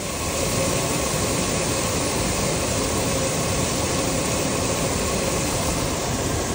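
Sliced onions sautéing in oil in a pot on the stove: a steady sizzling hiss as they soften.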